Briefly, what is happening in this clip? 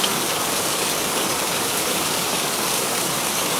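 Steady rain: an even hiss with many small drops ticking through it.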